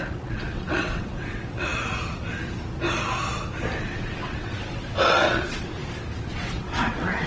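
A person's breathing: several short breathy puffs and gasps, the loudest about five seconds in.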